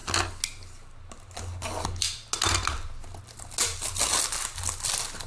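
Trading-card packaging being torn open and handled: a run of sharp tearing and crinkling of wrapper and cardboard, busiest in the middle of the stretch.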